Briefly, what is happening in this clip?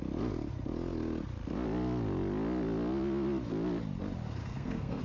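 Motocross bike engine ridden hard around a dirt track, its pitch repeatedly climbing and dropping as the throttle opens and closes through the gears. A few sharp knocks stand out over the engine.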